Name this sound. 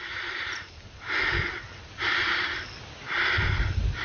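breathing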